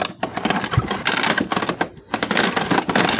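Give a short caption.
Plastic toy garbage truck and toy wheelie bins being handled and clattered together: scattered sharp clicks and knocks.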